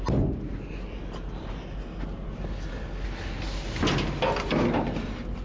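Metal knocks and thumps of a person climbing into a container well car and handling gear against its steel, with one sharp knock about a third of a second in. Around four seconds in come more knocks and an out-of-breath grunt from the exertion.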